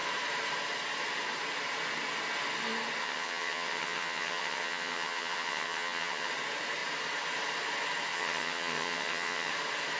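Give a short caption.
Bee vac's suction motor running steadily, a loud even rush of air and motor.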